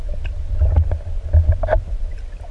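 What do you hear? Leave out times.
Underwater camera audio: a muffled low rumble of water moving around the submerged housing.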